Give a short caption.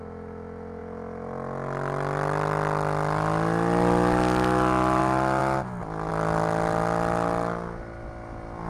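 Yamaha MT-07's parallel-twin engine through an Arrow full exhaust system, on the move.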